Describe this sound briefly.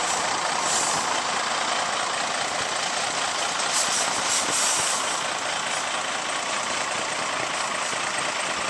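Scammell Explorer recovery truck's engine running steadily as it pulls out towing a Scammell Constructor, with a few short air-brake hisses.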